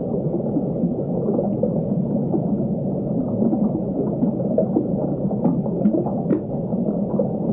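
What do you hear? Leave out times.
Steady, muffled underwater rumble and gurgle with no high end, broken by a few faint scattered ticks.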